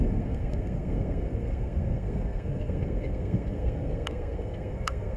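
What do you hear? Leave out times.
Steady low rumble of wind on the microphone at a soccer field, with three sharp knocks of a ball being kicked.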